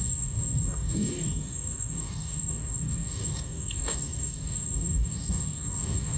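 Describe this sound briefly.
Forest ambience: a steady high-pitched insect drone over a low rumble.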